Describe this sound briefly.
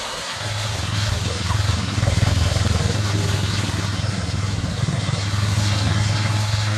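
Steady rush of a mountain stream.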